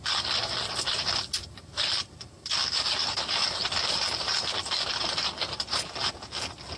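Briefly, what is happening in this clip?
Hand-cranked coffee grinder crushing coffee beans.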